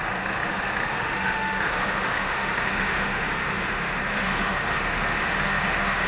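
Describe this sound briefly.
Go-kart engine running hard, heard from the driver's seat, its pitch rising and falling with the throttle through the corners.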